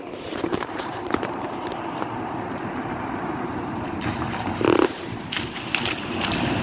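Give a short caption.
A car driving through the shallow water of a ford.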